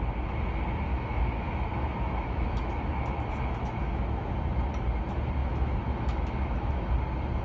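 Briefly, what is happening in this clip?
An 800-series Shinkansen train running, heard from inside the passenger cabin: a steady deep rumble.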